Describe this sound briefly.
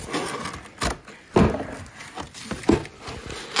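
Bubble wrap and cardboard rustling and scraping as hands rummage inside a packed shipping box.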